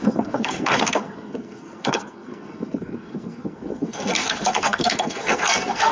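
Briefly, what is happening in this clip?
Handling noise from a vehicle wiring harness being pulled free by gloved hands: irregular clicks, knocks and rustling of wires and plastic connectors.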